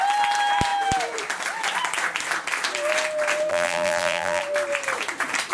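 Audience clapping and cheering, with two long held whoops from the crowd: one at the start and one from about two and a half seconds in.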